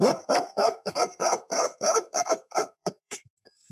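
A man laughing heartily: a run of short laugh pulses, about four a second, tapering off about three and a half seconds in.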